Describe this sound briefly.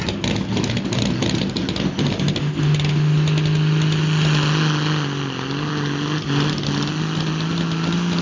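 A John Deere farm pulling tractor's diesel engine at full throttle dragging the sled.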